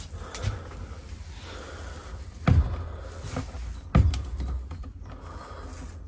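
Two sharp wooden knocks, about a second and a half apart, as the hinged wooden cover over a gas hob is lifted and propped upright.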